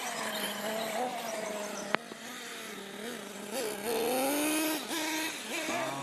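BSD Racing radio-controlled buggies being driven hard, their motors whining and rising and falling in pitch with the throttle. A single sharp crack comes about one and a half seconds in.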